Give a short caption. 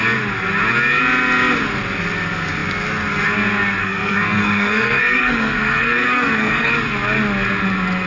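Snowmobile engine under throttle in deep snow, its pitch rising and falling over and over as the throttle is worked.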